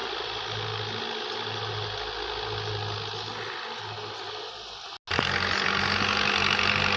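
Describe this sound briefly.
New Holland 640 tractor's diesel engine running steadily under load as it pulls a disc plough.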